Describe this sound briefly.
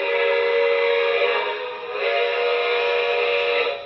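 Steam locomotive chime whistle, several tones sounding together, blown over and over in long and short blasts with brief breaks between them; each blast slides up in pitch as it opens.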